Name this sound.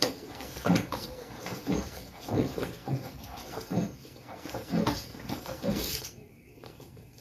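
stirring spoon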